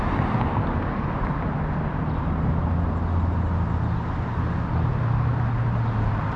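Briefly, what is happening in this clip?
Road traffic passing along a busy city street: cars going by in overlapping swells of tyre and engine noise.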